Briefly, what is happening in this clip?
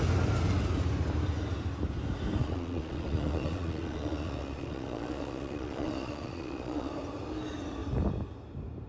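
Amtrak Superliner passenger train passing close at speed: a steady rumble of wheels on rail.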